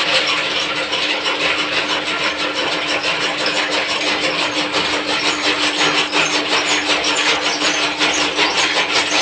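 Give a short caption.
Powered chaff cutter (fodder chopper) running, its flywheel-driven blades chopping green fodder as it is fed in. It makes a loud, steady machine hum with a fast, even chatter of cuts.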